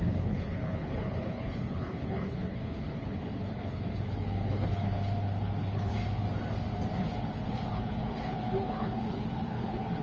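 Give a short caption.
Running sound inside a JR Kyushu 813 series 200-subseries electric motor car (KuMoHa 813-236) at speed: a steady rumble of wheels on rail with a steady whine from the running gear.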